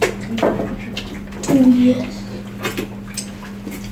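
Mouth and eating sounds of people eating with their hands: scattered short clicks and smacks, with a brief low hummed 'mm' about two seconds in, over a faint steady hum.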